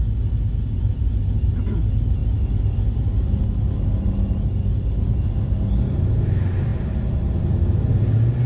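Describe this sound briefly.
Supercharged 392 Hemi V8 in a RAM 1500 pickup, heard from inside the cab. It rumbles at low revs.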